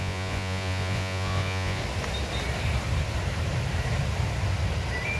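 Wind rumbling on the microphone over the steady wash of sea waves breaking on the beach.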